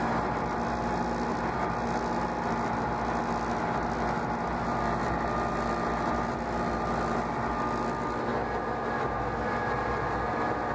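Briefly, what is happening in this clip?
David Brown 995's three-cylinder diesel engine running steadily under load as the tractor pulls a three-bottom plow through the soil, heard from the cab.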